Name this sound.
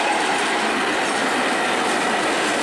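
freight train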